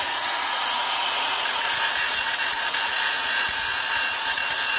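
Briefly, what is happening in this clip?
DeWalt cordless angle grinder grinding rust off a steel brake caliper bracket, running under load with a steady high whine.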